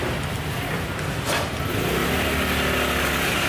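Motor scooter engine running steadily close by through the second half, over continuous street traffic noise.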